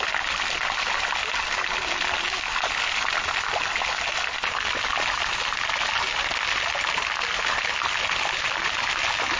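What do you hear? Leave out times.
Garden fountain, thin jets of water falling and splashing into a pond.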